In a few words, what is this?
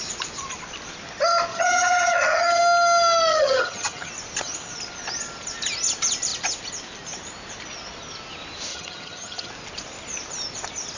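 rooster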